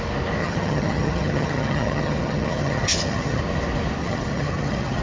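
Steady low rumble of a diesel-hauled train, with two sharp clicks about three seconds apart.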